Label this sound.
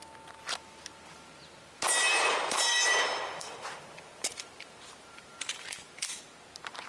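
pistol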